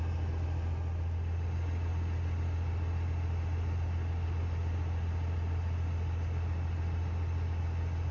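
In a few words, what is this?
engine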